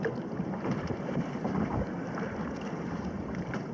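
Wind buffeting the microphone over choppy sea water lapping and splashing against a kayak, with scattered small splashes and knocks.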